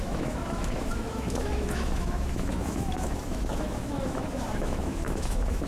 Dorpstraat, Zoetermeer
Shopping street, bicycles
Zoetermeer, The Netherlands